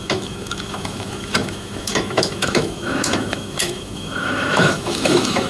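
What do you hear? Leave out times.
Irregular light metal clicks and knocks from a miniature steam locomotive's trailing pony truck being rocked by hand from side to side against its centring springs.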